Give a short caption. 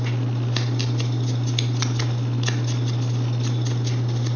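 Small ink dauber dabbed onto the edges of a cardstock flower petal.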